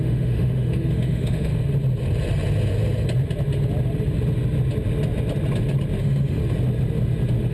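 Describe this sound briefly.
NASCAR stock car's V8 engine running loud inside the cockpit.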